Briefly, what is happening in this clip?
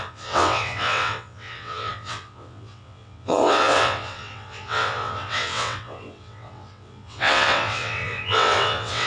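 A man breathing hard through a set of push-ups.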